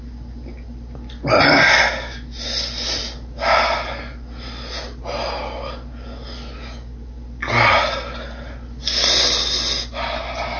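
A man gasping and breathing hard through his mouth in about seven short, noisy bursts, reacting to the burn of an extremely hot chocolate bar. The loudest breath, about one and a half seconds in, carries a brief groan that falls in pitch.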